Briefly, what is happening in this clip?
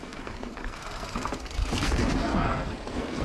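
Mountain bike riding fast down a dirt forest trail, heard close on the bike: tyres running over dirt and roots, the bike rattling and clattering over bumps, and wind on the microphone.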